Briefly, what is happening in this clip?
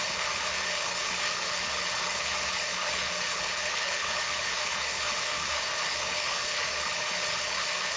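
Film projector running: a steady motor whir with a high whine and hiss, over a low pulsing rumble.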